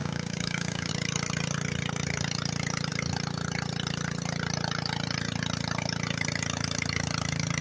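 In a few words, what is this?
tractor engine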